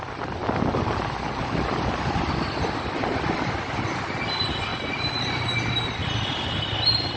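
Road traffic rumbling steadily, heard from a moving vehicle, with wind buffeting the microphone. Midway through a faint high-pitched whine comes in for a few seconds.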